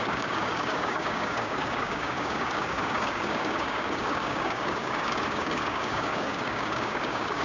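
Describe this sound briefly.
Steady rain falling, an even wash of noise with the odd sharper drop ticking through it.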